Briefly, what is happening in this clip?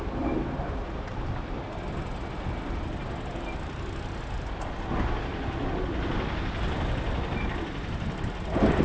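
Road traffic noise from slow, queuing cars.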